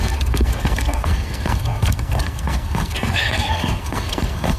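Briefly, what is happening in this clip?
Running footfalls on a packed-dirt forest trail, a quick steady patter of thuds heard from a hand-held phone carried by the runner.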